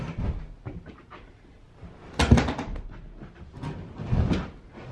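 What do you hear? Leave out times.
Wall-to-wall carpet being pulled up and rolled by hand: a run of irregular scraping and rustling bursts.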